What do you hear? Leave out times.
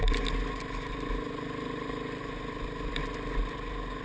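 KTM 690's single-cylinder engine running steadily while the motorcycle climbs a rocky trail.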